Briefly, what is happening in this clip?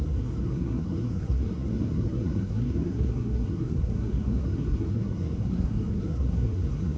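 Steady cabin noise inside a Boeing 737-700: a deep, even rumble of airflow and its CFM56-7B engines, with a faint steady hum over it.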